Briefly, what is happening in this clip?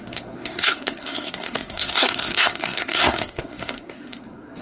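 Foil Pokémon booster pack wrapper being torn open and crinkled by hand.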